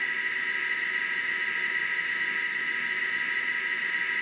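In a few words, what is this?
model train sound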